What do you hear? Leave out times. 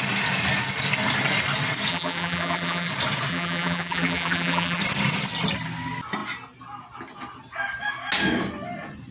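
Tap water running while hands swish and rub mung beans in a plastic basin to rinse them. A quieter stretch follows with scattered clicks and one sharp knock.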